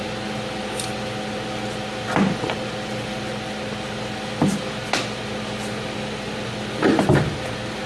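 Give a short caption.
Ragdoll mother cat licking and cleaning her newborn kitten: a few short, scattered licking and rustling sounds.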